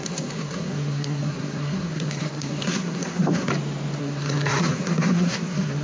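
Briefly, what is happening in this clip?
Eastern gray squirrel's claws pattering and scratching as it approaches.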